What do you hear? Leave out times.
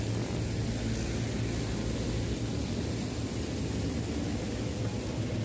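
Steady, loud rushing noise of fountain water jets spraying.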